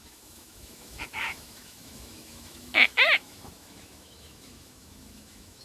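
Sulphur-crested cockatoo calling: a soft double call about a second in, then two short, loud calls a third of a second apart near the middle.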